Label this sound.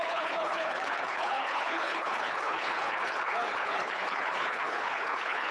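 applause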